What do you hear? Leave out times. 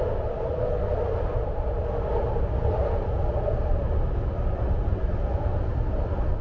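Legacy Fleet BART train car running at speed, heard from inside the passenger cabin.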